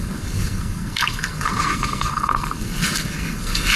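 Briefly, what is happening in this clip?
A few irregular crunchy clicks and scrapes from hands working fish bait in a small plastic bowl.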